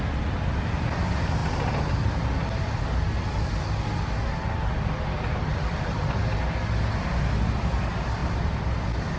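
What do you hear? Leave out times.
Bell 407 helicopter on the ground with its main rotor turning and slowly running down.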